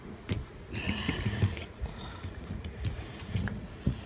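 Metal parts of a vintage Salewa crampon being handled while its length adjustment is worked: a few sharp clicks and clinks, about half a second in, around three seconds and near the end, with soft rustling between.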